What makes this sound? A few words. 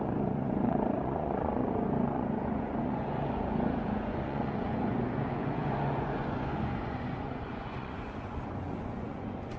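helicopter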